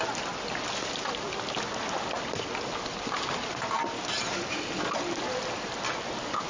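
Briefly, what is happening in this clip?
Hotteok frying in shallow oil on a flat steel griddle: a steady sizzle, with scattered sharp clicks of metal tongs and a hotteok press knocking against the griddle.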